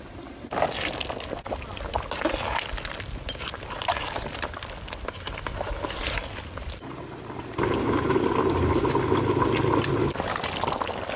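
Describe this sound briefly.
A pot of thick pumpkin soup boiling over an open wood fire, bubbling with many small scattered pops and clicks.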